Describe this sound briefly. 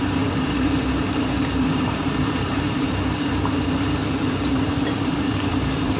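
Chicken masala simmering in a metal pot on a gas burner turned low: a steady, even hiss, with a steady low hum underneath.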